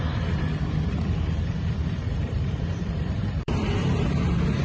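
Steady street traffic noise with a low engine hum. It cuts out for an instant about three and a half seconds in, then carries on.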